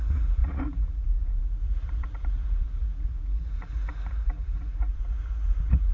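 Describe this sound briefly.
Wind buffeting an action camera's microphone as a steady low rumble.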